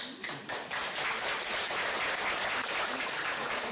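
Audience applauding: many hands clapping, breaking out suddenly and going on steadily.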